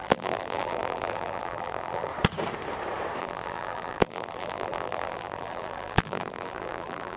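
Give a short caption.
Dominator Mammoth Strobe Red 10-shot fireworks cake firing.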